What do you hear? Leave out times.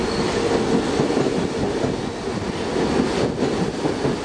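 R68A subway train pulling out of the station and accelerating past: a steady rumble with wheels clattering over the rail joints, and the motors whining up in pitch as it gathers speed.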